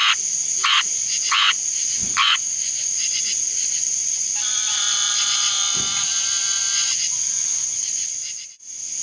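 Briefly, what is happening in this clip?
Squirrel treefrogs calling.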